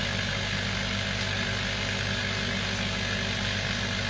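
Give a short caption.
Laser cutting and engraving machine humming steadily with its fans and pumps running: a low, even drone that does not change.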